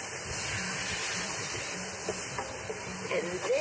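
Diced vegetables and tomatoes sizzling steadily in a stainless steel sauté pan as a wooden spoon stirs them, with a few light clicks in the second half.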